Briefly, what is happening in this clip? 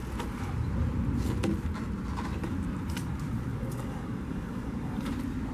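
Brown bear handling a wooden log.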